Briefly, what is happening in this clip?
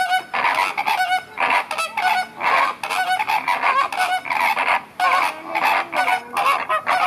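A flock of flamingos honking.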